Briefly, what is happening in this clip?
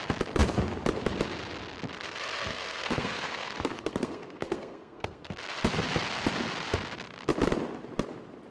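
Fireworks display.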